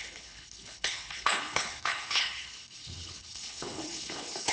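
Metal spoon knocking and scraping against an aluminium pot as mashed cooked cassava is scooped in, several sharp knocks in the first half. Margarine melting in the pot sizzles underneath, the hiss growing in the second half.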